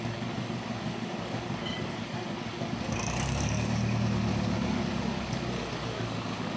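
Vintage vehicles moving slowly: a steady engine or motor hum that swells and grows loudest from about three to four and a half seconds in, as a green-and-cream double-decker passes close, then eases off.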